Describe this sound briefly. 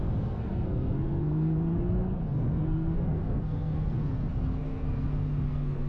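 Yamaha MT-09 SP's inline three-cylinder engine, heard on board while riding.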